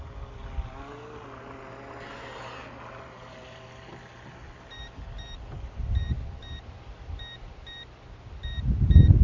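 Skytech H101 RC boat's electric motor whining faintly in the distance. From about halfway, repeated short high-pitched beeps come in pairs: the low-battery warning that the boat's battery is running down. A low wind rumble on the microphone rises near the end.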